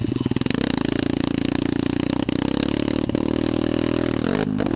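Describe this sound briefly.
Motocross dirt bike engine running hard around the track, its pitch rising and falling again and again as the rider works the throttle and gears through the corners and straights, heard from a camera mounted on the bike.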